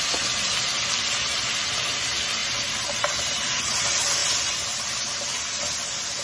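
Chopped onion, tomato, ginger and garlic sizzling steadily in hot coconut oil in a frying pan as they are stirred with a wooden spoon, with one light tap a little over three seconds in.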